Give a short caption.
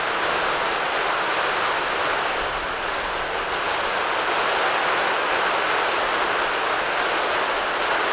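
Steady rushing of small waves breaking offshore and washing up a shallow, flat sandy beach.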